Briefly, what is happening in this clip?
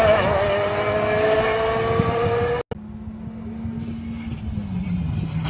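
Rally car engine at full throttle on a tarmac special stage, revving high and stepping through gear changes as the car approaches.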